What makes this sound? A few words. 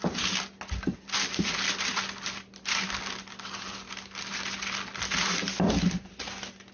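paper rustling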